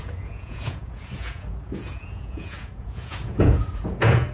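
Footsteps on a hard floor, a step about every half second, then two louder thumps near the end.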